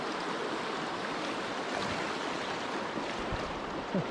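Shallow river riffle running over rocks, a steady rush of water close to the microphone, with one short louder gurgle near the end.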